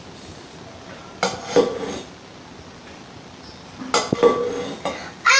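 A metal water pot clinks and knocks against the hard floor twice as it is handled, then near the end a child gives a loud, high cry that falls in pitch as it trails off: an acted cry of pain as the character is struck by an arrow.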